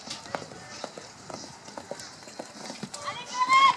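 Hoofbeats of a horse cantering on an arena's sand footing, then near the end a loud, high-pitched human voice calling out in short bending bursts.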